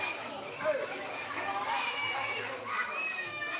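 Crowd of children talking and shouting at once in a large indoor room, a steady din of many overlapping voices.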